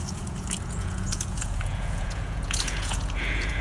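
Scattered light clicks and ticks from ice-glazed twigs and branches, irregular and sharp, over a low steady hum.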